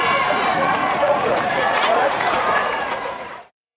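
Roadside crowd of spectators shouting and cheering, many voices at once. The sound fades out quickly about three and a half seconds in.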